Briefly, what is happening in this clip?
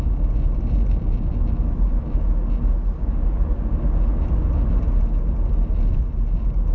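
Car cabin road noise picked up by a dashcam.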